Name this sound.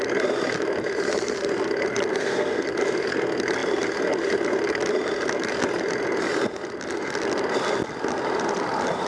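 bicycle riding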